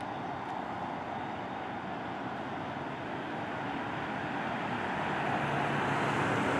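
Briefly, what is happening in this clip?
Emergency vehicles and traffic passing on a city street.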